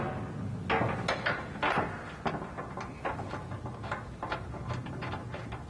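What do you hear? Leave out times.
Fuel tank skid plate clanking and scraping against the Jeep's underbody as it is pushed up and slipped into place between the belly pan and crossmember.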